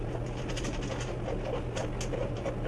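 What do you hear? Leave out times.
A basset hound eating dry kibble from a stainless steel bowl: irregular crunching and clicking of kibble against the metal, over a steady low hum.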